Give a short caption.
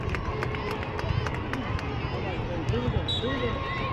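Busy indoor volleyball hall with many courts: overlapping voices of players and spectators, sneaker squeaks and scattered ball smacks throughout.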